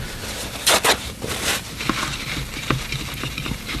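A paper towel wiped over the mixing wells of a metal watercolour travel palette to clear away old paint: two short scratchy wipes about a second in, then fainter rubbing and small clicks.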